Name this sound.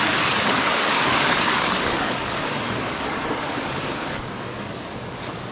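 stream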